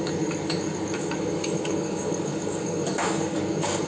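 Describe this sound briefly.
Khasta deep-frying in hot oil: a steady low bubbling with faint crackles.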